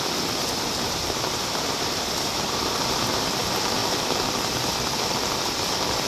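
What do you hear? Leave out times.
Heavy rain falling on a wet road and pavement: a steady, even hiss.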